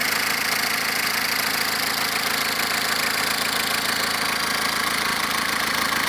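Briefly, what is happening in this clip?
Renault Clio 2's 1.9 dTi four-cylinder turbodiesel engine running at a steady idle, heard up close under the open bonnet.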